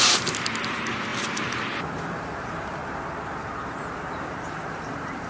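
Steady outdoor background noise with a low, even hum, opening with a brief rustle of handling in the first half-second.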